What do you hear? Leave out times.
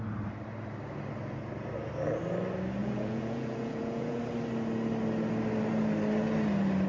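Engine of an off-road 4x4 revving up and down.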